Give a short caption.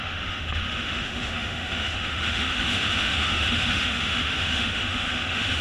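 Wind rushing over the camera and tyres humming on asphalt as a mountain bike coasts downhill, growing steadily louder as it picks up speed.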